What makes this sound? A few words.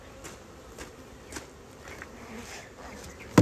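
honey bee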